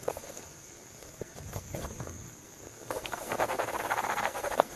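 Cloth rag scrubbing a molded plastic truck door panel: faint, quick rubbing strokes that grow louder from about three seconds in.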